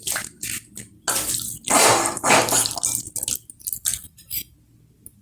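A spoon stirring raw chicken pieces through egg and cornflour in a ceramic bowl: irregular wet squelching strokes, loudest about two seconds in, stopping about four and a half seconds in.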